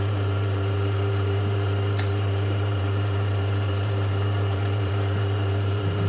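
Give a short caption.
Milling machine spindle running with a steady hum while an 8 mm milling cutter cuts a flat onto the top of a broken bolt.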